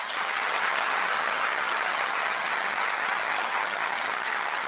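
A large seated audience applauding steadily, a dense even clatter of many hands clapping in a big hall.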